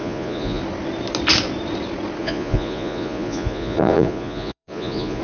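Kitchen handling sounds of a glass mixing bowl and spoon: a few light taps, then two louder knocks close together about four seconds in, over a faint steady hum.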